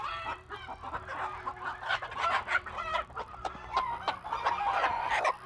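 Bantam chickens clucking and squawking in a rapid string of short calls.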